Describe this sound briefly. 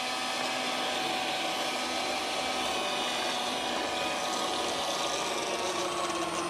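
Electric kitchen juicer motors whirring steadily: an electric citrus press spinning its reamer under orange halves alongside a cold-press juicer.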